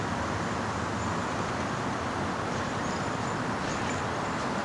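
Steady outdoor background noise: an even hiss with a low hum underneath and no distinct sounds.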